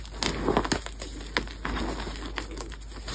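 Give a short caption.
Gym chalk blocks crunching and crumbling as fingers squeeze and crush them into loose chalk powder: irregular crisp crunches at an uneven pace, with the loudest crunch late on. The blocks stay hard and crunchy under a soft, crumbly coating of chalk paste.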